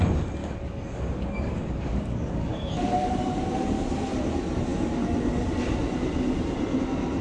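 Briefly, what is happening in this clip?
Electric commuter trains at a station platform: steady running rumble and wheel noise.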